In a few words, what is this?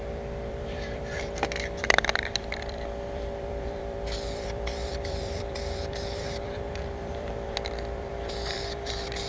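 spray can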